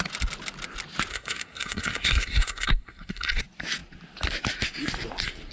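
Close handling noise: a run of irregular clicks, rattles and scrapes, loudest with a sharp click just before a short lull about three seconds in.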